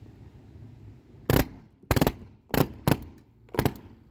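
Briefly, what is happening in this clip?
Banks pneumatic palm nailer hammering a nail into wood door trim.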